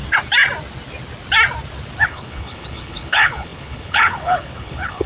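Grey francolin (desi teetar) giving a run of short, faint calls, a little more than one a second.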